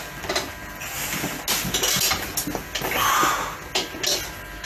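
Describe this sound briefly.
Loaded barbell with iron weight plates clanking as a 60 kg bar is handed off over a weight bench for a bench press.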